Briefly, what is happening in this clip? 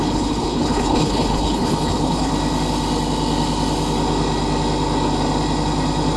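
Bench grinder running with a steady hum while a twist drill bit is held against its white grinding wheel, sharpening the point.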